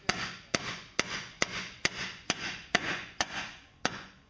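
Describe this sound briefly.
Hammer blows on a bearing driver, driving a new MerCruiser Bravo gimbal bearing into the gimbal housing.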